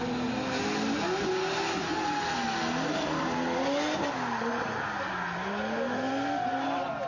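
Two drift cars' engines revving up and down repeatedly as they slide through the course in tandem, over a steady noisy hiss of tyres skidding on the wet track.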